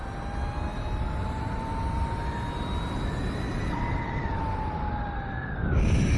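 Electric dirt bike's 72 V motor and controller whining as it accelerates: the pitch rises over the first few seconds, holds, then falls as the bike slows into a turn. Wind rumble on the microphone underneath, louder near the end.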